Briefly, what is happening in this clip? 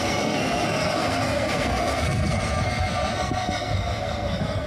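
Aircraft turbine engine whine.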